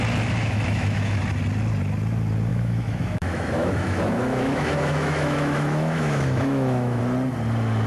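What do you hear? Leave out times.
A car engine revs hard through a cone slalom, its pitch rising and falling again and again as the driver accelerates, lifts off and changes gear.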